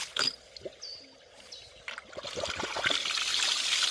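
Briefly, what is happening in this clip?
Homemade 5/4-inch ram pump working in its cycle.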